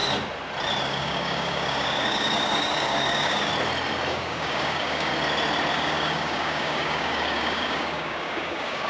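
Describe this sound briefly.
Cabover semi-truck's diesel engine running under way.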